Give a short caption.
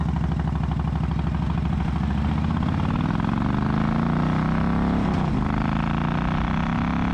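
Motorcycle engine pulling away and accelerating.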